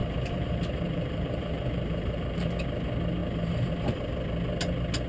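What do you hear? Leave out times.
Engine of a small snow-plough vehicle running steadily at low speed.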